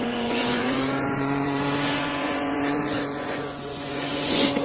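Radio-controlled model airplane's motor and propeller running in flight, a steady buzzing whine whose pitch rises slightly about a second in. A brief rush of noise comes near the end.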